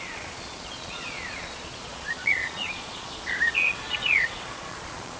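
Small songbirds calling, with short chirps and downward-sliding whistles over a faint steady hiss of woodland air. A quick run of several louder calls comes in the middle.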